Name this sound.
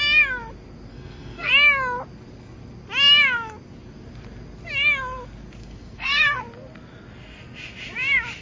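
cat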